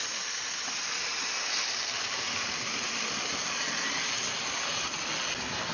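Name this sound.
model train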